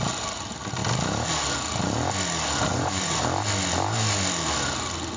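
Honda CG125 (2022 model) single-cylinder four-stroke pushrod engine revved up and down several times. It gives only its own base note with no extra tapping or rattle; the mechanic calls it completely noiseless after his repair of the engine-noise problem.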